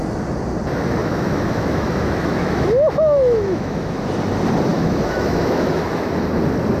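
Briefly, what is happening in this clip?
Fast river water rushing through rapids, with wind buffeting the microphone.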